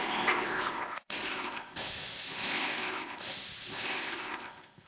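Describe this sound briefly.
Airless paint sprayer in use. The pump hums steadily.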